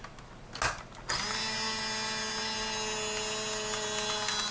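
Electric countertop jar opener: a click about half a second in, then its motor runs with a steady whirring hum as it grips and twists the lid of a pickle jar.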